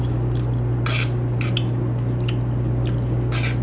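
Fork scraping and clicking against a sizzling plate a handful of times, the strongest scrapes about a second in and near the end, over a steady low hum.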